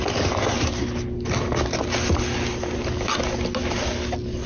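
Scattered small clicks, taps and light rustling of paper and plastic packaging being handled, over a faint steady hum.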